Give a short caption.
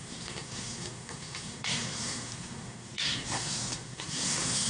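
A sheet of paper being folded and creased by hand into a paper airplane.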